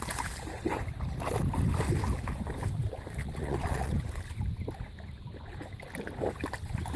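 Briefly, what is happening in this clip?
Lake water splashing and sloshing irregularly as a flat-coated retriever wades and paddles through the shallows.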